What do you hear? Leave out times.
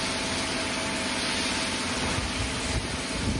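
Steady mechanical hum of workshop machinery with a low rumble underneath and a few faint steady tones, unchanging throughout.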